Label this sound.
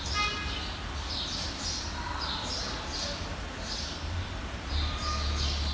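bird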